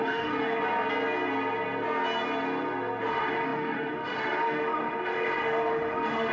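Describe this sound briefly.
A four-bell peal of Grassmayr-cast church bells, tuned B♭, E♭, G♭ and A♭, ringing together in a continuous, overlapping peal with strikes coming steadily throughout. It is the ringing that calls the faithful to Mass.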